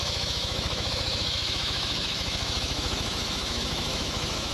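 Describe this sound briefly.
Homemade circular sawmill running, its large blade ripping lengthwise through a rain tree (trembesi) log over a steady engine drone.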